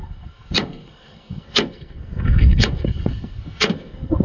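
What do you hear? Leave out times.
Cold Steel SR1 tanto-point folding knife stabbed again and again into a car's sheet-steel hood.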